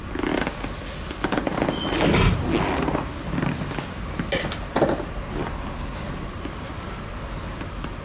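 Scattered knocks and rustling from a cat squirming on a person's lap while its paw is held for claw trimming, with one sharp knock about two seconds in and a few lighter taps later.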